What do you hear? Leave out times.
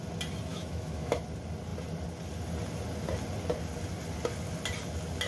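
Metal spatula scraping and clinking against a wok while stir-frying minced meat with chopped tomatoes and onions, in quick irregular strokes, with the food sizzling. A steady low rumble runs underneath.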